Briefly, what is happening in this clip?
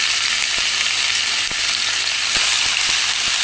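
Sliced oyster mushrooms sizzling steadily in hot butter and oil, just dropped into the pan, with a few sharp clicks over the frying hiss.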